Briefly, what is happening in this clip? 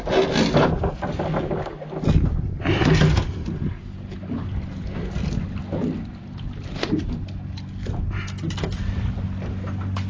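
Irregular knocks and thuds of fish and fishing tackle being handled on a fibreglass boat deck while a fish is unhooked.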